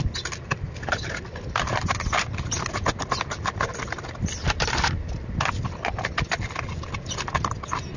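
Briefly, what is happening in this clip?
Irregular light clicks, taps and scrapes of small hard materials being handled close to the microphone, over a steady low rumble.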